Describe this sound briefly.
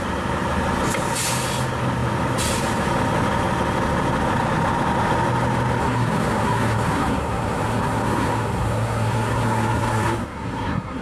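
Diesel engine of a 2000 Freightliner road tractor idling steadily.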